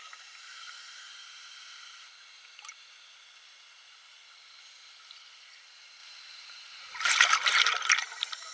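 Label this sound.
water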